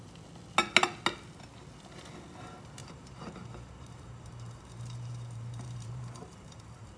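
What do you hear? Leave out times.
Egg omelette frying in oil in a non-stick pan: a steady sizzle while a spoon pushes and scrapes the egg.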